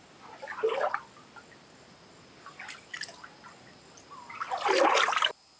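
Water splashing three times, about two seconds apart. The last splash is the loudest and cuts off abruptly.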